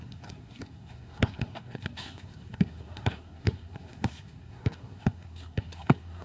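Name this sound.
basketball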